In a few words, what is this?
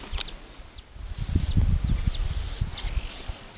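grooming brush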